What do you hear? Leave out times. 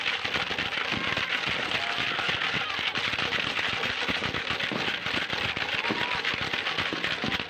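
Many fireworks and firecrackers going off at once: a dense, continuous crackle of overlapping pops and bangs.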